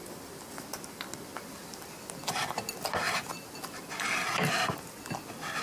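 A cat eating wet food from a ceramic bowl: soft chewing and licking with light clicks at first. In the second half come three clusters of clinking against the bowl, with one sharp knock about three quarters of the way through as the loudest sound.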